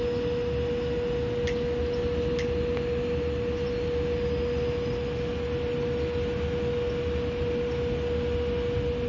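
A steady hum on one unchanging pitch over low background rumble, with two faint clicks about two seconds in.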